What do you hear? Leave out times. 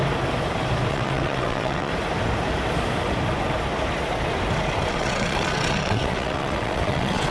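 Steady road traffic at a busy intersection: a dump truck and cars driving past, engine and tyre noise throughout.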